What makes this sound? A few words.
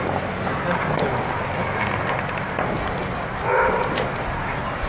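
night ambience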